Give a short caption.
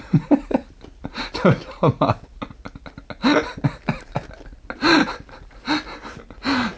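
Short wordless voice sounds and laughter, some of them falling in pitch, coming in brief bursts with quiet gaps between.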